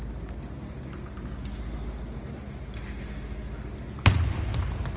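Table tennis play: a few faint taps of the ball, then a sharp crack of the ball off the bat about four seconds in, followed by a low thud of feet on the court floor, over the steady low hum of the hall.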